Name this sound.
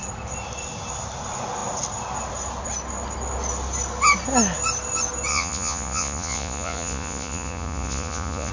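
dog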